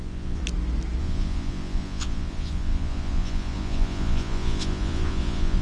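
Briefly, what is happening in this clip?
A steady low rumble with many scattered sharp clicks, from wooden chopsticks picking at rice on a paper wrapper.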